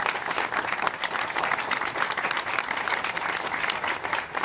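Audience applauding: dense, steady clapping from many hands that thins out near the end.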